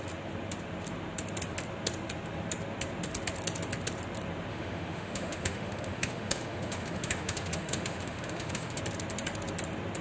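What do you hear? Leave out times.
Typing on a keyboard: quick, irregular key clicks in runs, with a couple of short pauses.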